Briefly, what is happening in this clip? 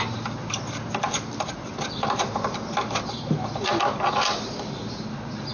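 Hand screwdriver backing an old screw out of a Jeep Wrangler JK taillight housing: scattered small metal clicks and scrapes.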